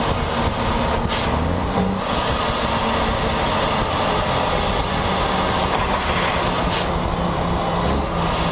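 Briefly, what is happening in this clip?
Volvo FMX 460's 13-litre diesel engine running loud through a broken, straight-piped exhaust as the truck drives, heard right at the exhaust stack.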